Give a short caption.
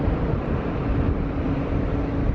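Boeing 787 Dreamliner's jet engines on final approach, a steady rushing engine noise with a faint hum running through it.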